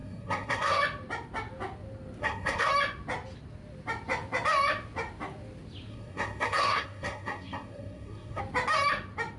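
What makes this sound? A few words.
rooster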